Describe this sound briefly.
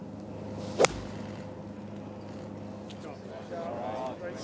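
Golf club striking the ball on a tee shot.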